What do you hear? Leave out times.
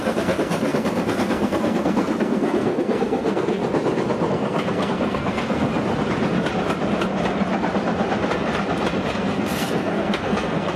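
Steam locomotive hauling a train of coaches approaches and passes close by, working hard with a heavy exhaust.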